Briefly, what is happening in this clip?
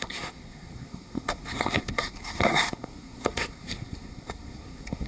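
Camera handling noise.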